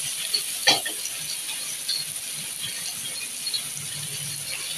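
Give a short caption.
Cubed chicken thigh sizzling and crackling in hot oil in a stainless steel frying pan.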